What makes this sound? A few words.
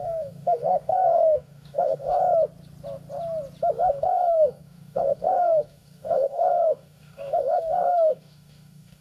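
dove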